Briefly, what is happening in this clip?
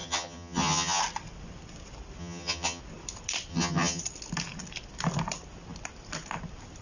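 Dry bar soap shavings and small soap pieces crushed and snapped between fingers.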